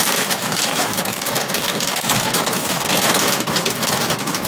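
Hail and heavy rain hitting the car's roof and windshield, heard from inside the car as a dense, continuous clatter of small impacts.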